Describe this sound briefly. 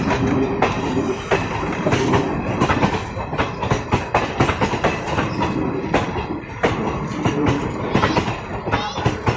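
Indian Railways passenger coaches rolling past close by as the train pulls out, wheels clicking over the rail joints in a steady clickety-clack over a running rumble.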